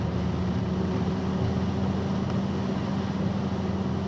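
Box truck's engine and road noise heard inside the cab while driving on a wet road: a steady drone with an even hiss over it.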